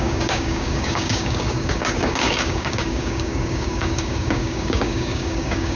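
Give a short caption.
Scattered clicks and rustles of kimchi-pancake batter being made in a glass mixing bowl: a bag of pancake mix tipped and poured, and a spoon knocking against the bowl.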